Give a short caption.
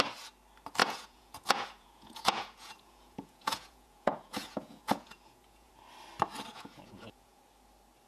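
Cleaver chopping pickled gherkin slices on a wooden cutting board.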